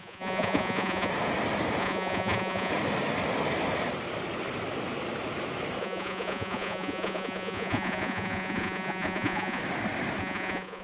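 Shallow mountain stream flowing over rocks and pebbles, a steady even rush of water. It comes in abruptly about half a second in and drops back to a softer flow near the end.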